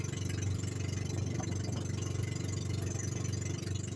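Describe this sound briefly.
Engine of an outrigger bangka running steadily under way, a low, even, rapid pulsing drone with a steady hiss of wind and water over it.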